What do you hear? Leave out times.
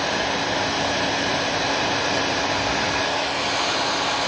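Hand-held hair dryer running steadily, a constant rush of blown air over a faint, even motor hum.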